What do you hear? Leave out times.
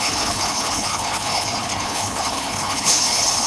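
Jensen 20G live-steam model engine running steadily, throttled down, with a fast even beat of exhaust steam.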